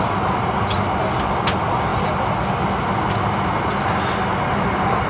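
Fokker 100's rear-mounted Rolls-Royce Tay turbofan running steadily at low power on the ground: a constant, even jet noise with a low hum beneath it.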